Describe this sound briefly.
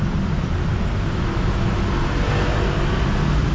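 Steady city street traffic noise: a continuous low rumble of passing cars and engines on a busy road.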